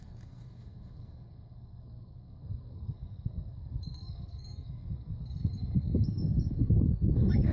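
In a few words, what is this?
chimes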